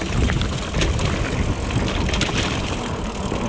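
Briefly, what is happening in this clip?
Mountain bike descending a rough trail: wind buffeting the microphone and tyres rumbling over the ground, with frequent clicks and knocks from the bike rattling over bumps.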